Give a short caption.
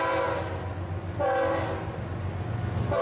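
A CSX freight train's lead locomotive, a GE ES40DC, sounding its multi-chime horn in the grade-crossing signal: two long blasts, a short one and a long one.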